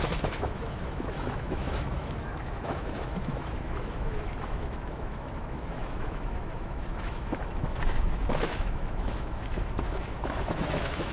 København K, København, Danemark - Bridge
Water near Inderhavnsbroen, Zoom H6